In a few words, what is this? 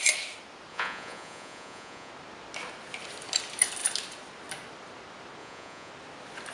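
tape measure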